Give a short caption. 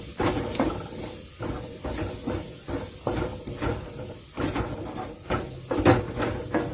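A spatula stirring and scraping shallots and spice powders frying in oil in a metal kadai: the oil sizzles softly under irregular scrapes and knocks of the spatula against the pan.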